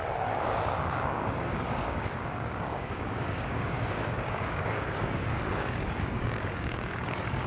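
ATV engines running hard on a race track, a steady dense engine drone that peaks about half a second in and then holds.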